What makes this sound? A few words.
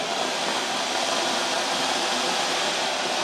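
firework fountain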